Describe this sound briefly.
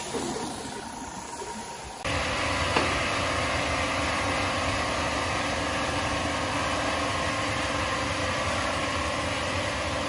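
Sawmill machinery running steadily, with a constant hum.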